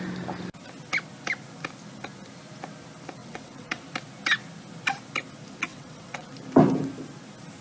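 A hamster nibbling a kernel of food: a run of small, irregular clicks. About seven seconds in comes one louder, short breathy puff.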